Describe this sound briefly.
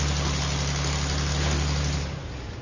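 Remote-control toy tractor's small electric motor and plastic gears running steadily.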